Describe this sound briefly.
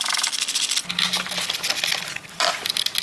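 Hand work on a car engine: tools and screws clicking and plastic parts rattling and rustling as gloved hands take out two Torx screws and free a plastic wiring-harness sheath.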